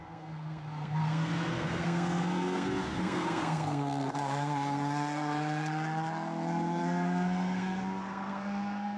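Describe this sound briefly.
Peugeot 106 rally car's engine revving hard under full throttle, its pitch climbing and dropping repeatedly with gear changes and braking for bends.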